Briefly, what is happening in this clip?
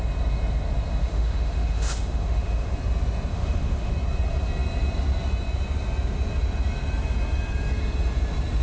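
Three Union Pacific diesel locomotives passing close by.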